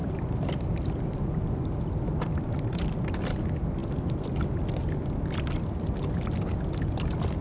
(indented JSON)
{
  "title": "Utena, Lithuania, the last ice - the last ice",
  "date": "2012-03-15 18:15:00",
  "description": "channel at the dam. temperature about 0 degrees of Celsius, evening. The first part of recording is done with contact microphones placed on the tiny ice on the channel bank. The second part is how it sounds in the air. Roaring dam not so far...",
  "latitude": "55.52",
  "longitude": "25.63",
  "altitude": "115",
  "timezone": "Europe/Vilnius"
}